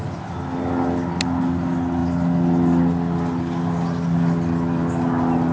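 Steady low mechanical hum with several held tones, like a running motor, filling out about a second in. A single sharp click comes at about the same point.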